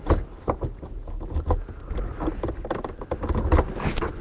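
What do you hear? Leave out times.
Handling noise from a car door speaker being installed: small plastic clicks, taps and rustling as a tweeter's wire plug is clipped on and the tweeter is pressed into the door trim, over a low steady rumble.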